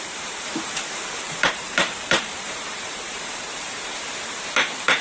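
A wooden mallet block striking the handle of a chisel cut into a green bamboo post: three sharp knocks about a third of a second apart near the middle, and two more near the end, over a steady hiss.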